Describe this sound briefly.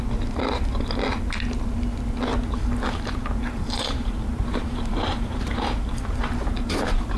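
Close-up crunching and chewing of raw vegetables and leafy greens, in many irregular crisp bites. A steady low hum runs underneath.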